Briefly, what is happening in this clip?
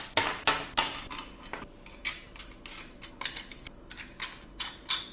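3D-printed plastic phone-stand parts clicking and knocking together as they are handled and fitted, with printed plastic bolts fitted into them.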